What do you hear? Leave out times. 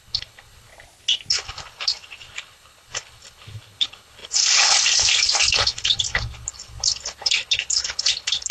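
Semolina-and-coconut dough balls deep-frying in hot oil in a kadhai.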